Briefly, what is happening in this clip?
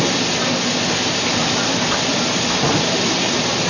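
Steady hiss.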